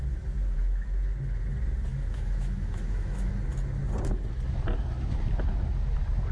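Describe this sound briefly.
Vehicle engine running with a steady low rumble as it drives slowly through soft sand.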